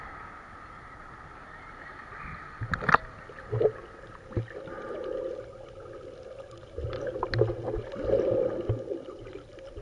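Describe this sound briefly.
Muffled water sloshing and gurgling picked up by a camera held underwater, swelling and fading irregularly, with scattered sharp clicks.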